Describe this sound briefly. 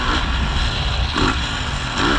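Yamaha 450 four-stroke motocross bike engine revving hard and backing off again and again, its pitch climbing and dropping through the gears. Wind rushes over the microphone throughout.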